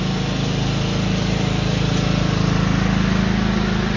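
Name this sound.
lawn tractor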